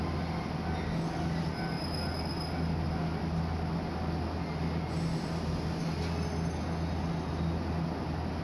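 Choshi Electric Railway train running along the track, heard from inside the car: a steady rumble of wheels on rail with a continuous low hum.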